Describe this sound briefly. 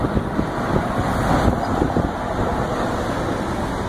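Wind buffeting the microphone, a steady rushing noise with low fluttering gusts, mixed with the rumble of road traffic.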